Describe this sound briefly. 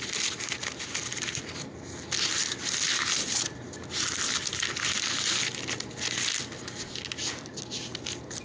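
Bible pages being leafed through, rustling and crinkling in irregular bursts.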